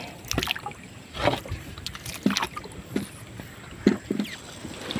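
Narrow wooden canoe moving through shallow water: a handful of short, irregular knocks and splashes against the hull.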